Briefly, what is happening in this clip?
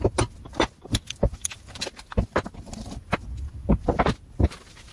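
Irregular clicks, taps and scrapes of tools and small parts being handled.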